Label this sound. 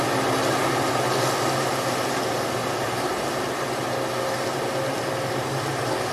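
surf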